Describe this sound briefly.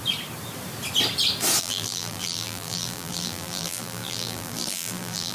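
Small birds chirping and tweeting repeatedly, faint.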